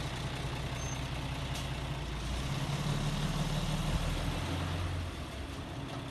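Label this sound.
bus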